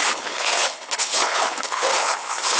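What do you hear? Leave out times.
A small brook trickling steadily over stones and under thin ice.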